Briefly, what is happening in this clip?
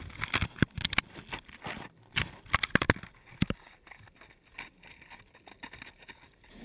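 A diver's breathing heard underwater through the camera housing.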